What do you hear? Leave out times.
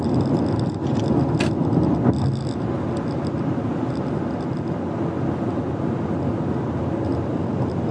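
Car driving on a road.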